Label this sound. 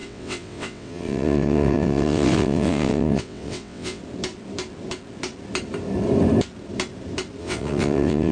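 hammer on anvil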